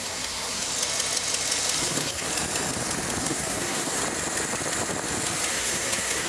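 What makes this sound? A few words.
car engine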